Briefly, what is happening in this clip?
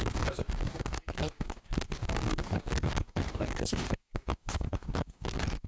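A man talking close into a handheld microphone, loud and harsh with distortion.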